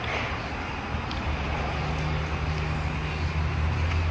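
Low steady mechanical hum over an even background noise, growing a little louder after about a second and a half.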